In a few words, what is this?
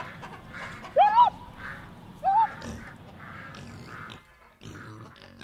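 animal cry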